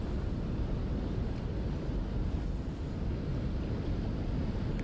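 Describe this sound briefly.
Steady, loud rushing noise of wind on the microphone and fast-flowing river water, with a couple of faint ticks late on.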